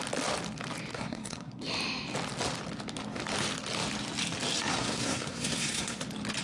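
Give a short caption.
Clear plastic bag of LEGO pieces crinkling as it is handled and pulled open, with the plastic bricks inside clicking against each other.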